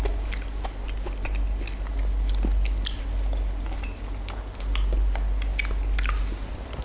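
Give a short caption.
A person biting and chewing soft, fresh durian flesh close to the microphone.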